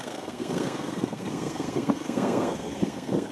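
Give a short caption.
KTM 350 EXC-F dirt bike's single-cylinder four-stroke engine running steadily at low trail speed.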